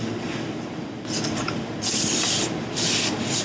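Short rubbing strokes of a drawing tool across paper while lines are traced and coloured in. They are faint at first, with three stronger strokes in the second half.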